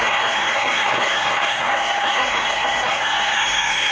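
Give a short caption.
Handheld power drill running steadily with a half-inch bit in a wooden gate post, wallowing out the hole so the threaded gate hinge pin screws in more easily.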